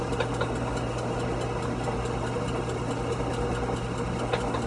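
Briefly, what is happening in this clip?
Sewing machine motor humming steadily, with a few scattered light clicks.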